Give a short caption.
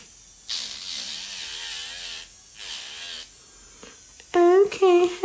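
Electric nail drill spinning a sanding-disc bit against an acrylic nail, in several bursts of high grinding hiss as the nail is pressed on and lifted off, with the motor's whine wavering under the load.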